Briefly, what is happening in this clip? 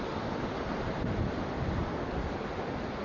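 Wind buffeting the microphone in low, uneven gusts over a steady rush of surf breaking on the rocky shore.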